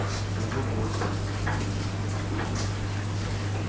köln, palmstr. - vietnamese restaurant
small vietnamese restaurant ambience, ventilation hum